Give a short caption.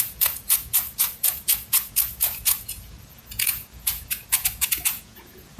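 3D-printed plastic mechanical counter clicking as its knob is turned by hand.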